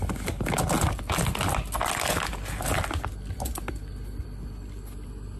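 Plastic bag of frozen dumplings crinkling as it is handled, in irregular bursts for about three seconds, then giving way to a faint low hum.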